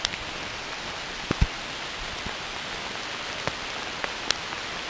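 Steady rain falling through the forest, an even hiss, with a few sharp close taps of drops landing near the microphone, the loudest about one and a half seconds in.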